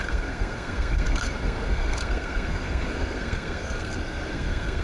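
Wind buffeting the microphone, with surf in the background and a faint steady high tone underneath. Two sharp clicks come about a second and a half and two seconds in.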